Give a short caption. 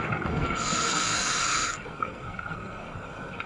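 Scuba diver breathing through a regulator underwater.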